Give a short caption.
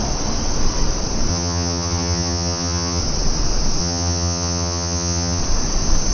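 Summer cicadas singing in chorus: a steady, unbroken high-pitched buzzing drone.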